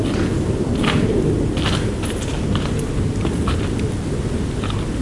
Rue de Fürstenberg, Paris, France - In the Garden at the Delacroix Museum
Recorded while sitting and sketching in the garden of the Musée National Eugène-Delacroix in Paris. This was where French painter Eugène Delacroix lived from 1858 to 1863.
France métropolitaine, France, 19 July 2019